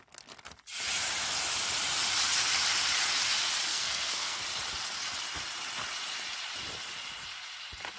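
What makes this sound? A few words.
frying pan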